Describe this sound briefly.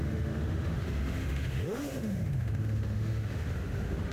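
A line of motorcycles riding past in a slow parade, their engines running steadily.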